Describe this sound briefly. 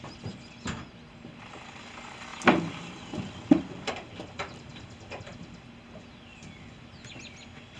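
Enclosed cargo trailer's rear ramp door being unlatched and lowered, with scattered metal clanks and knocks.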